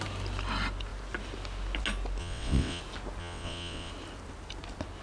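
Eating at the table: a metal fork clinks sharply once against the Dutch oven about two seconds in, followed by a brief low 'mm' and a few faint small clicks, over a steady low hum.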